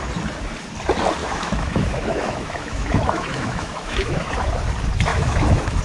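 Paddles dipping and splashing in river water as a small paddle boat moves off, with a few soft irregular splashes. Wind rumbles on the microphone, getting stronger about one and a half seconds in.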